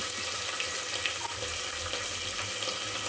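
Mustard seeds, chana and urad dal, dried red chillies, curry leaves and asafoetida sizzling in hot sesame oil in a pressure cooker: a steady frying hiss with a few faint crackles.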